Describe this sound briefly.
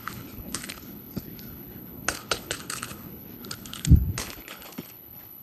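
Small hard-plastic toy figures clicking and knocking as they are handled and set down on a stone countertop.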